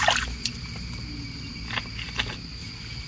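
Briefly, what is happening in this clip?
Overflow water trickling steadily around a wire-mesh fish trap.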